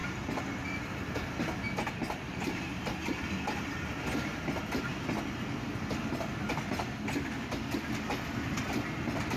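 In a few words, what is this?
train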